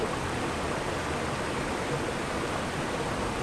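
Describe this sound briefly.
Steady rushing noise of flowing water.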